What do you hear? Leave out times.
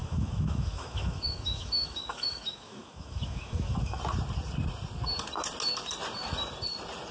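Knocks and rustles of a plastic fuel can and funnel being handled as a chainsaw's fuel tank is filled.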